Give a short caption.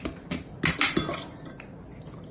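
Metal forks and spoons clinking and scraping against ceramic dinner plates during a meal: irregular sharp clinks, a few ringing briefly.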